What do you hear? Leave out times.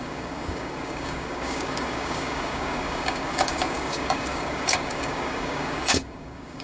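Metal clinks and knocks from a pressed-steel toy forklift body being handled and set down on a workbench.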